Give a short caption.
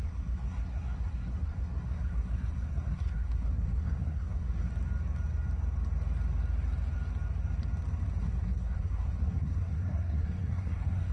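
Diesel locomotive hauling a passenger train as it approaches, a steady low rumble throughout.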